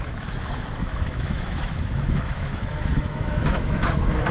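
Wind buffeting the microphone in an uneven low rumble, over the wash of choppy water, with a few short crackles near the end.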